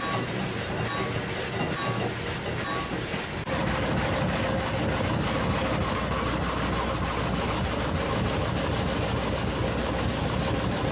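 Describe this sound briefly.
Old frame saw (gang saw) driven by a stationary Bukh engine, running with a regular clatter and ticking.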